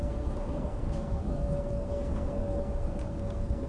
Delaware Township, NJ, USA - Night time on the farm
This recording was taken from my front porch. The temperature was above freezing as you can hear the snow melting off of the roof. There was an interesting cloud coverage, visible from the city lights of Lambertville, NJ, Doylestown, PA, and the Lehigh Valley, PA. A plane went over the house in this sound clip. Toward the end of the clip, there is an interesting hum. I am not sure what the hum is from. It is not from a highway or planes. It is either the Delaware River or wind through the trees.